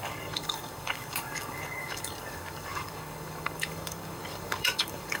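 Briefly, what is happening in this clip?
Close-miked chewing of rice with garlic-fried pork, with scattered sharp clicks of a metal spoon on a ceramic plate. A faint steady hum runs underneath.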